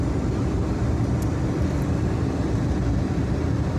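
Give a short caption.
Steady low rumble of a car driving at road speed, heard from inside the cabin: tyre noise on asphalt mixed with engine hum.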